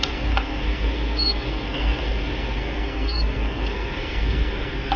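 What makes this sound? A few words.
thickness gauge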